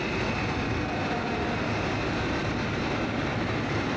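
FRTMACHINE FRT-600 stone bridge saw running, its diamond blade grinding through a stone slab as a steady loud hiss with a faint high whine early on.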